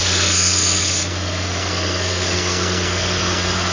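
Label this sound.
spray gun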